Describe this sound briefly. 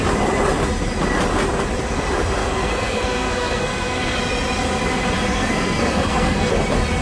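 Freight train of covered hopper cars rolling past with a continuous low rumble from the wheels on the rails and occasional clacks. A steady high-pitched wheel squeal at several pitches runs over it.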